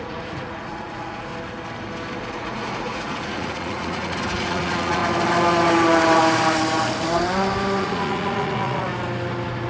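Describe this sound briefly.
MFA Spearfish radio-controlled speedboat with a Leopard 5692 1340kv brushless motor running flat out, its high motor whine mixed with the hiss of the hull and wake.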